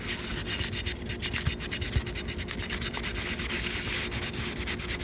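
Paper towel damp with non-acetone nail polish remover rubbing over an aluminum AR-15 lower receiver: a quick, continuous run of scratchy wiping strokes as excess paint is cleaned off the colour-filled engravings.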